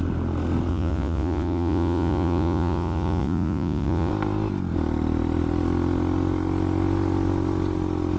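Motorcycle engine running steadily under load as the bike climbs a steep hill, with a brief dip in the engine note about three and a half seconds in before it pulls on again.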